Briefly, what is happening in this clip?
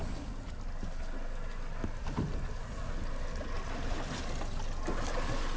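Wind buffeting the microphone over water sloshing against the hull of a small fibreglass boat sitting stopped on open sea, with a steady low rumble and a few light knocks.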